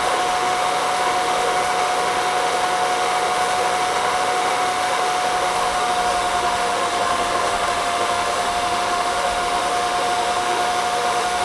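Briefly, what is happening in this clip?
Home-movie film projector running during the transfer: a steady mechanical whine with an even hiss.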